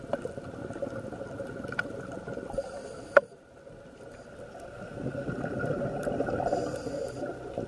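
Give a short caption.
Scuba regulator underwater.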